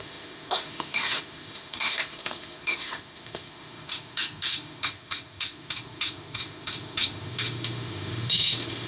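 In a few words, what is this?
spoon and wok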